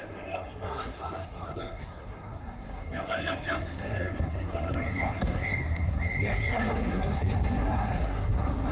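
A five-a-side football game in play: faint shouts and calls from the players, and a few sharp thuds of the ball being kicked, one about five seconds in and another near the end, over a steady low rumble.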